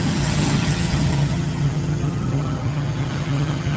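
Toyota Starlet's engine idling steadily through its newly fitted aftermarket exhaust, a low, even hum.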